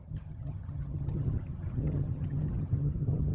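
Wind buffeting the camera microphone out on open water: a steady low rumble.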